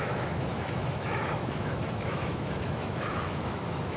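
A person breathing hard from exertion, a soft noisy breath about once a second, over a steady low rumble.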